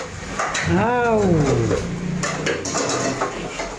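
Metal utensils clinking against pots and dishes as the cooked biryani is handled, with a person's voice in one long rising-then-falling call about a second in.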